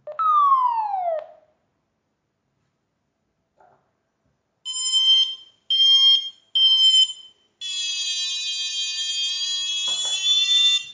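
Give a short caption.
Free-flight variometer audio: irregular short beeps at one pitch.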